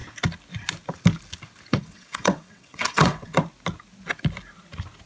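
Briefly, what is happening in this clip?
Blue fluffy slime made of glue, shaving foam and borax, squeezed and stretched by hand, giving irregular sharp clicks and pops with a few longer squishes.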